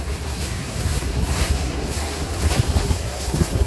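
Wind buffeting a phone's microphone: a low rumble that rises and falls with the gusts.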